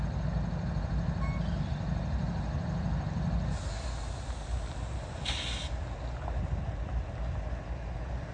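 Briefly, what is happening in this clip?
Train air brakes venting.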